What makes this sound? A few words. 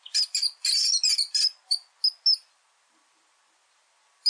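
chicken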